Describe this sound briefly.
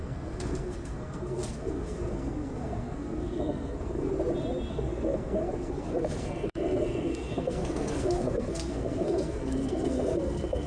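A coop of white domestic pigeons cooing continuously, several birds overlapping in a low, warbling chorus.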